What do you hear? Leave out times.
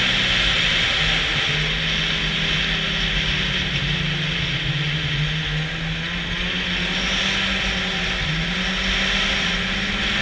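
Snowmobile running along a trail, its engine holding a steady pitch that rises and falls a little with the throttle, over a constant hiss.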